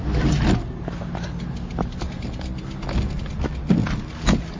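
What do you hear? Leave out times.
Wind on the microphone and tyre noise as a road bike rolls off the pavement onto the gravel shoulder, over a steady low hum. Scattered clicks and knocks come through.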